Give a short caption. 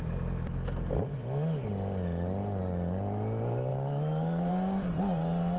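Sport motorcycle engine running at a low, steady note.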